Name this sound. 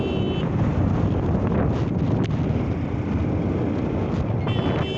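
motorcycle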